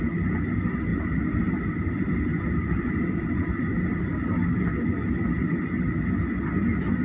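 Cabin noise of a Boeing 737 jet airliner taxiing: a steady jet-engine whine over a low rumble, heard from inside the cabin.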